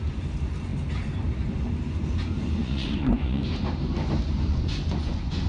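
Passenger train coach running at speed, its wheels making a steady low rumble on the rails, heard from inside the carriage. From about halfway through come a few short, sharper sounds over the rumble.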